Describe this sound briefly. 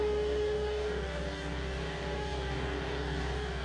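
Caterpillar 242D skid steer's diesel engine running steadily while the machine is driven by remote control.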